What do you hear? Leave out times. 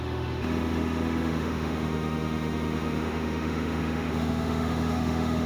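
Al-Ghazi tractor's diesel engine running under steady load, driving a thresher that is threshing mustard: a continuous loud droning hum of engine and machine. Its tone and loudness jump abruptly a few times.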